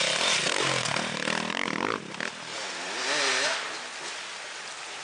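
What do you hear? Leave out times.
Off-road enduro motorcycle engines revving on and off, the pitch rising and falling with the throttle.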